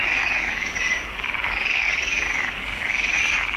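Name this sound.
frog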